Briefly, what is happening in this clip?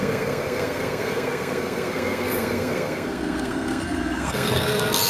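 Handheld power tool working on metal.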